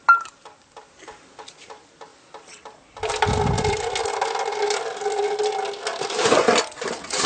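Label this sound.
stirring pot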